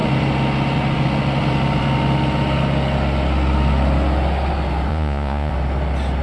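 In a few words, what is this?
excavator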